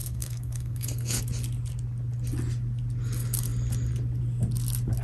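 Soft rustling and scattered small scratchy ticks as a kitten plays with a feather wand toy on a blanket, over a steady low hum.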